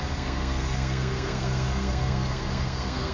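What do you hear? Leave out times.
Diesel train engines running with a steady low drone, the engine note changing several times.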